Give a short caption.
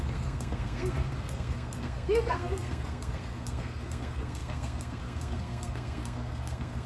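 Jump rope skipping on a concrete patio: a steady, even run of quick ticks as the rope strikes the ground and shoes land, over a low steady hum.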